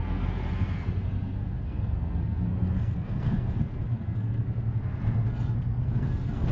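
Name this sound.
bus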